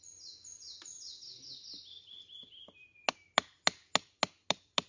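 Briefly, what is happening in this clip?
A blade chopping into wood while a wooden spoon is roughed out.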